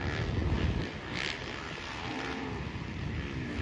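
Motocross dirt bikes racing on the track, their engines revving, louder in the first second and then fainter as they move away.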